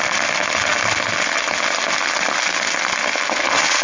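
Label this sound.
frying rice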